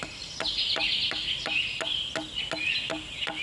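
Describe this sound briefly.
Machete chopping notches into a peeled wooden pole resting on a log.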